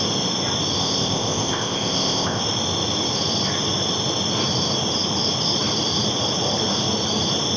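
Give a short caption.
Chorus of night insects.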